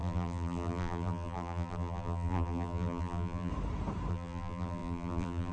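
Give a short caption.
Kawasaki–CRRC Qingdao Sifang C151B metro train running between stations, heard inside the carriage.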